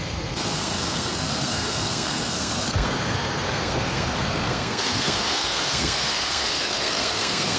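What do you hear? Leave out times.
Waterfall rushing as a steady noise.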